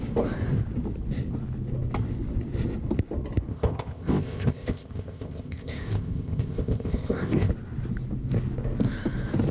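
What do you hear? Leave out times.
Alpine coaster sled running along its steel rail track, its wheels rumbling with a low steady hum and frequent small rattles and clacks, with some wind on the microphone.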